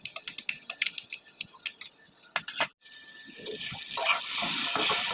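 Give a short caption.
A metal spoon clinks and scrapes against a glass bowl while dry spice powder is mixed.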